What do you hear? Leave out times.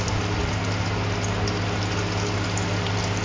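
Hot oil sizzling and crackling steadily as breaded macaroni chicken balls deep-fry in a pan, with a steady low hum underneath.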